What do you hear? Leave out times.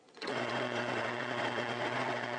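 Metal lathe motor winding down with a falling pitch and dying away.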